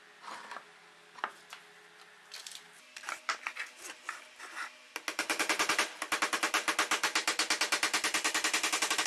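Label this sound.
saw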